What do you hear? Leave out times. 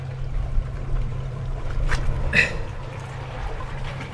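Seawater trickling and sloshing among jetty rocks, under a low rumble of wind on the microphone.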